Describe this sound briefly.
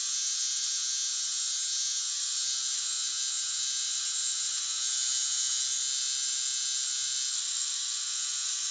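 Battery-powered Flawless Brows eyebrow hair remover running steadily as it is moved over the brow, a thin high-pitched electric whine that shifts slightly in tone a couple of times.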